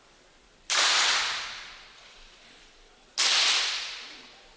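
Two .22 free-pistol shots about two and a half seconds apart, each a sudden crack with a ringing echo that dies away over about a second.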